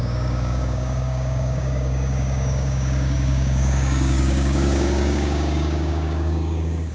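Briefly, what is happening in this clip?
Traffic passing close through a roundabout: a car.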